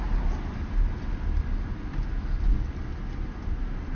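Coach moving slowly in city traffic, heard from the driver's cab: a steady low engine rumble with road and traffic noise.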